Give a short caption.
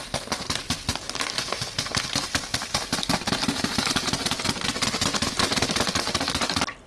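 A paper-foil sachet of dry seasoning is shaken hard over raw potato wedges in a plastic bowl.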